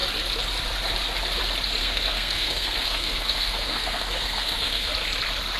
中路坑溪, 埔里鎮桃米里 - The sound of water streams
The sound of water streams, Chicken sounds
Puli Township, Nantou County, Taiwan, April 2015